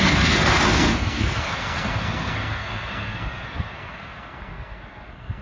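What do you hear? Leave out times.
TGV Duplex high-speed train passing at line speed.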